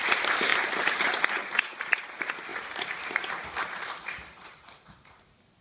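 Audience applauding, dense at first and dying away over about five seconds.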